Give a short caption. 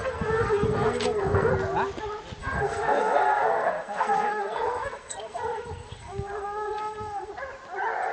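Young hunting hounds baying on the track of a wild boar: repeated drawn-out howling calls from several dogs, now and then overlapping, broken by short pauses.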